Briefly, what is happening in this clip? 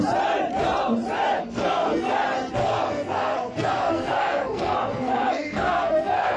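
A large crowd of men chanting together in rhythm while beating their bare chests with their hands in matam.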